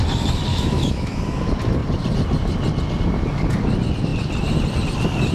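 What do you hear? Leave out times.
Go-kart running at speed, recorded on board: its motor makes a steady loud drone with pitch rising and falling slightly.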